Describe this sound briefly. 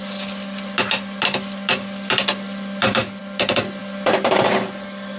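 Stick blender running in thick coconut and castor oil soap batter.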